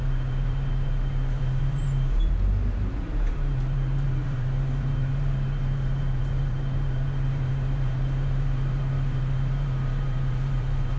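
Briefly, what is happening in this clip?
Dennis Dart single-deck bus's diesel engine humming steadily as the bus drives.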